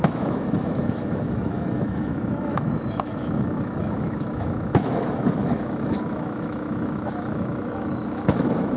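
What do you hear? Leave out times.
Aerial fireworks shells bursting with about six sharp bangs at uneven intervals.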